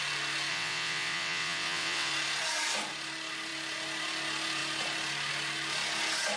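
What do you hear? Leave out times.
Hydraulic forging press running with a steady hum and hiss as it squeezes a red-hot steel strip flat.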